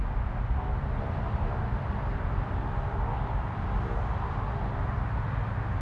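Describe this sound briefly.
Jet airliner engines at takeoff thrust heard from a distance: a steady low rumble with a faint whine.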